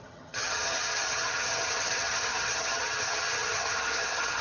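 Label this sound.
power tool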